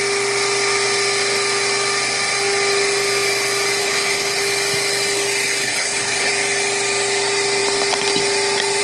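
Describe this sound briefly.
Ultimaker 2 3D printer running, its fans giving a steady whine.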